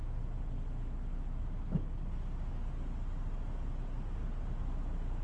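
Steady low rumble of an idling vehicle engine, with one short low thump about two seconds in.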